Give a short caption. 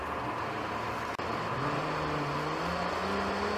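Car engine and road noise heard from inside the cabin.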